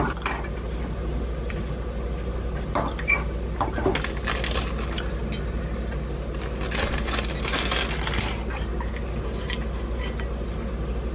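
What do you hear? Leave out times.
A spoon clinking and scraping against a ceramic bowl and plate as fried rice is served, with scattered sharp clinks throughout.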